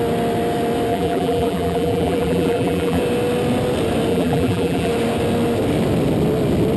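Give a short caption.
Supercharged Benelli TNT Evotech three-cylinder engine at full throttle, heard from the rider's seat.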